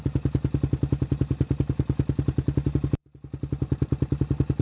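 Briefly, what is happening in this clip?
Honda TRX400EX ATV's single-cylinder four-stroke engine running through a Sparks aftermarket exhaust.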